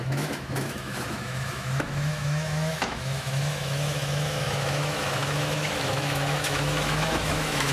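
Snowmobile engine running steadily with small changes in pitch as the sled is driven up a ramp into an enclosed trailer.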